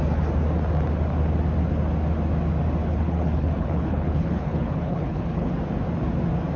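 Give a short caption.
Steady low rumble of a running vehicle, a constant droning hum with road-like noise that does not change.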